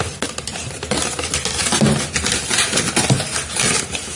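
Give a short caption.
Cardboard box and paper packaging rustling, scraping and clicking as a cup-holder car charger is pulled out of it by hand.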